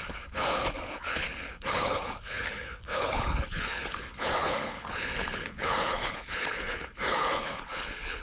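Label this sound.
breathing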